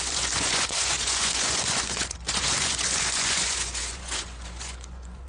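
Plastic wrapping crinkling and rustling as it is pulled open and off a ring light's orange colour filter, dying down near the end.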